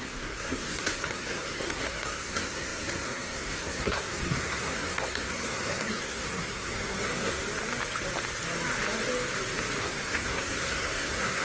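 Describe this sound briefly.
Steady rushing of river water through a rocky gorge, with a few short splashes and knocks from wading feet.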